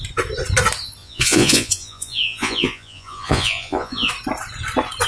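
Sharp plastic clicks and knocks from hands working at the fuse panel under a car's dashboard, the loudest about one and a half seconds in and again near the middle. Behind them, a bird gives four or five short falling chirps.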